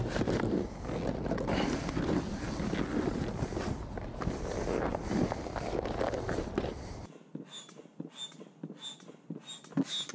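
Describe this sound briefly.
Heavy fabric and a carry bag rustling close to the microphone as an inflatable PVC kayak is pulled out.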